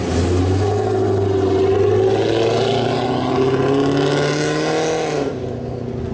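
A lowered Lexus SC430's V8 pulling away at low speed, its engine note rising steadily for about five seconds and then falling away as it goes. Near the end a second car's engine starts to rise as it pulls off.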